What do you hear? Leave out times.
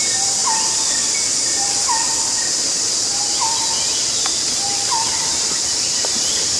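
Jungle ambience: a steady, high-pitched drone of insects.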